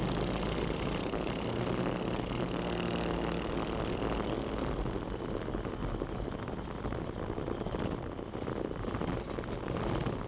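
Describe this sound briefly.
Go-kart engine running steadily at low speed, heard from the kart's onboard camera, with no sharp revving.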